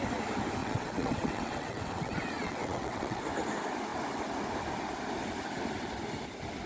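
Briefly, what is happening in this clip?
Sea surf breaking and washing up a sandy beach: a steady rush that swells and eases as each wave comes in, with faint voices of people in the water.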